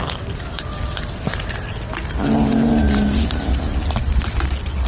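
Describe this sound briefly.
Cats chewing raw fish, with sharp crunches and clicks of bone and teeth.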